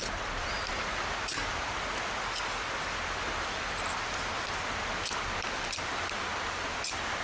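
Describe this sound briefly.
Ferrocerium rod scraped with a striker over a Trangia spirit burner to light the alcohol: about eighteen short, sharp scrapes at irregular intervals, some in quick pairs.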